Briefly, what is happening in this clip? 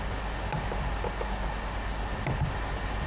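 Computer mouse clicking now and then: several short sharp clicks, some in quick pairs, over a faint steady hum.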